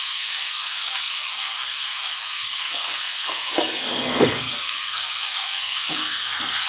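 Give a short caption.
Chopped onion, corn, carrot and capsicum sizzling in hot oil in a kadai, a steady frying hiss.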